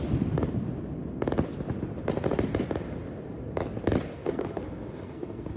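Aerial fireworks going off: sharp bangs and pops every second or so, some single and some in quick clusters, with a tight run of pops near the end.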